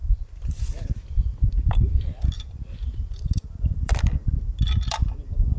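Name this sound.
rifle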